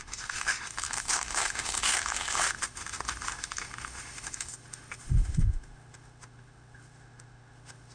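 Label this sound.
card wrapper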